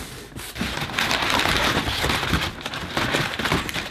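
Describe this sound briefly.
Crumpled brown kraft-paper packing crinkling and rustling as it is pulled out of a cardboard box.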